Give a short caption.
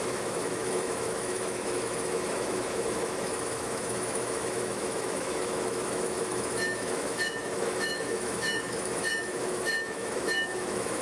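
Accu-Turn 8944 brake lathe running with a brake disc rotor spinning on its arbor, a steady machine hum.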